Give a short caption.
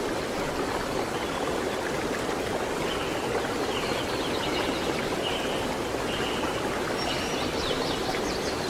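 Steady rush of a flowing river.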